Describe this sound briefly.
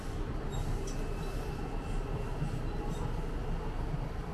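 MetroLink light-rail car running along the track, heard from inside the car as a steady low rumble.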